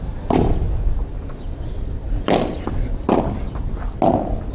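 A padel rally: the ball is struck back and forth with solid padel paddles, giving four sharp pops at uneven intervals, the second and last loudest.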